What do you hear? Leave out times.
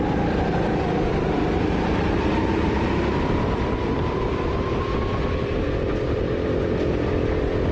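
Onboard sound of a Sodikart rental go-kart at racing speed, its motor's pitch climbing on the straights and dropping back into the corners several times.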